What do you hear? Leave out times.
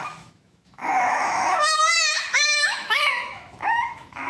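A puppy whining and yipping.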